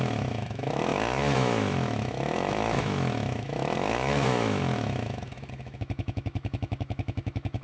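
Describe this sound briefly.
Loncin Guerrero YF300 motorcycle's single-cylinder 300cc four-stroke engine being free-revved in a string of short blips, each rising and falling in pitch.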